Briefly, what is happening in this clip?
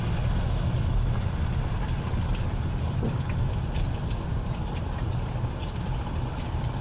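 Steady light rain falling, an even hiss with small drops ticking close by, over a low steady rumble.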